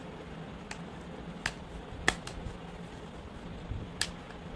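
A handful of sharp clicks, about five, from the plastic handle and cover of a Philips clothes iron being pressed and seated back onto the iron's body. The loudest comes about two seconds in.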